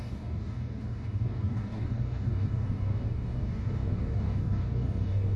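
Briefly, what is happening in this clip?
Inside a moving city bus: a steady low engine and road rumble with light rattles.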